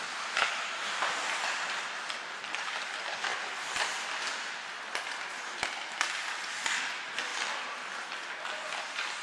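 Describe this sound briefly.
Ice hockey play on a rink: a steady hiss of skates on ice and arena noise, with scattered sharp clacks of sticks and puck, about eight in all.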